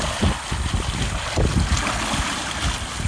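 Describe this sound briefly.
Wind buffeting the microphone in irregular low gusts, over water swirling and churning around wooden posts at the edge of a creek.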